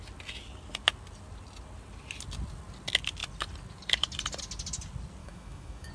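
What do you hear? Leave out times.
Sparse light clicks, taps and rustles of food preparation by hand with a small knife, at irregular intervals over a faint outdoor background.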